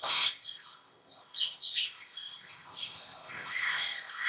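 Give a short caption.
Birds chirping and squawking in short, high calls scattered throughout.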